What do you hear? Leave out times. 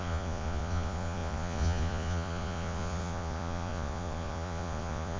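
Oxy-fuel torch flame hissing steadily while it heats a steel ABS tone ring on a brake rotor hub.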